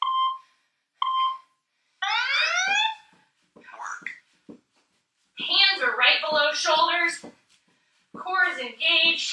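Workout interval timer beeping three times a second apart, then sounding a longer rising tone about two seconds in, counting down to the start of a work interval. A woman's voice follows in the second half.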